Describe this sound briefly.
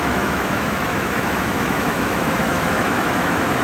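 Automatic car wash tunnel running: a steady rush of spraying water and spinning cloth brushes working over a car, with a faint steady machine tone underneath.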